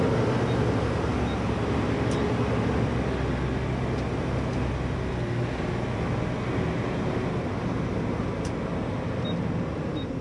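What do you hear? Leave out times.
Mack garbage truck's engine running on the move, heard from inside the cab.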